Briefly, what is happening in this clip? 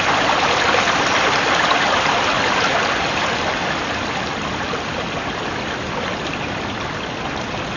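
A forest stream running.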